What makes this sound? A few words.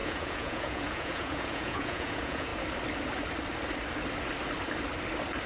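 stream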